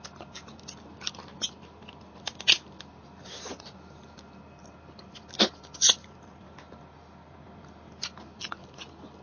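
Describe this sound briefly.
Cooked blue crab shell being cracked and picked apart by hand close to the microphone, giving sharp, irregular cracks and crackles, between bouts of chewing crab meat.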